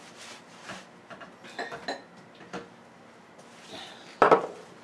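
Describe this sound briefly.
Handling noises at a table: scattered knocks and clinks of objects being picked up and set down, with light rubbing between them.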